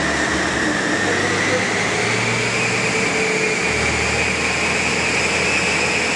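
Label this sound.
car on dyno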